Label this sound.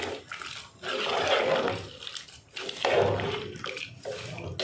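stirring spoon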